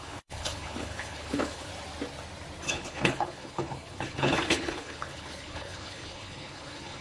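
Hot oil bubbling and hissing steadily in a kadai as snacks deep-fry, with scattered light metal clinks of a wire strainer and tongs against steel vessels. The sound cuts out briefly just under half a second in.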